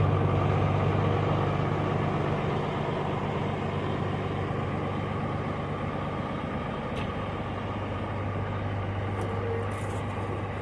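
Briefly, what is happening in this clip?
Valmet 8150 tractor's 6.6-litre six-cylinder Sisu diesel idling steadily while it warms up after a cold start in freezing weather.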